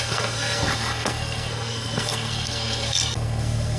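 Fresh water running through a hose into a narrowboat's water tank, over a steady low hum. A sharp knock about a second in, and the hum gets louder near the end.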